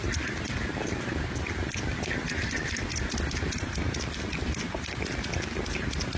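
A cat grooming, licking its paw: a run of quick, irregular licking clicks over a faint, steady low purr.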